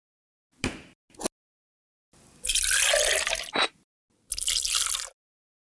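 Vegetable broth poured from a bowl into a blender jar: a loud splashing pour lasting about a second, ending in a sharp click, with a shorter, weaker splash soon after. Two short sharp taps come before it.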